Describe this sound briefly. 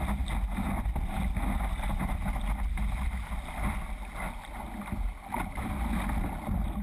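Ocean water rushing and splashing around a surf kayak's bow as it punches through and rides breaking waves, heard close on the bow-mounted camera.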